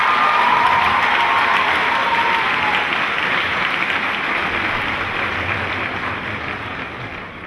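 Theatre audience applauding, dying down over the last few seconds.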